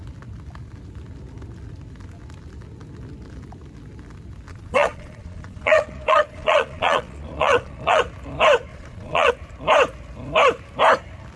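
A border collie barking on cue: about a dozen short, loud barks, roughly two a second, starting about four seconds in.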